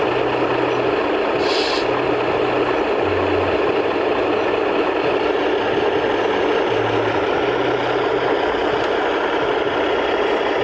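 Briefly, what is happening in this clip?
Radio-controlled model tipper truck running its hydraulic pump and engine sound steadily as the tipping body is raised.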